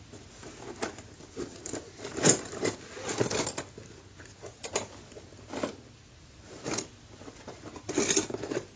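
A small cardboard box being handled and opened by hand, with irregular scrapes, rustles and light taps. There is a louder run of them about two seconds in and another about seven and a half seconds in.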